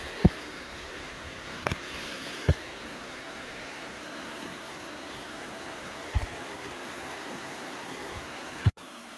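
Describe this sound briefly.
Small rocky mountain creek rushing steadily, pouring out of a corrugated metal culvert.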